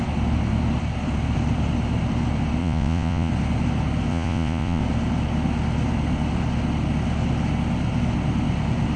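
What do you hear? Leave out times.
Yaesu G-5500 azimuth-elevation antenna rotator's motors running, a steady unbroken hum as they turn and tilt the antenna array.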